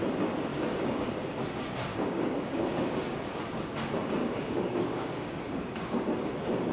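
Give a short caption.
JR West 117 series electric train moving slowly along a station platform: a steady rumble with repeated wheel clatter.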